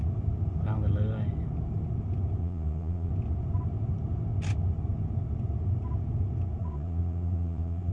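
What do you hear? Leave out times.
A vehicle engine running with a steady low rumble, with a few sharp clicks scattered through it.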